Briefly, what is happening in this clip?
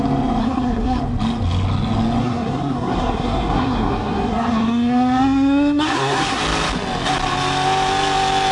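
A Ford F100's NASCAR-built V8 accelerates hard through a 2.5-inch dual exhaust with Black Widow Widow Maker 10 mufflers and a stainless X-pipe, heard from inside the cab.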